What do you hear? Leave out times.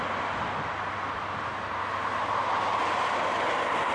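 Heavy construction machinery running on a crane barge.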